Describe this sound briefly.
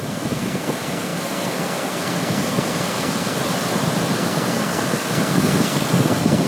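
Surf breaking and washing up a sandy beach, with wind rumbling on the microphone.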